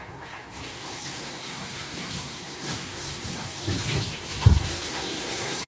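Steady murmur of a large crowd, with a single thump about three-quarters of the way through. The sound cuts off abruptly near the end.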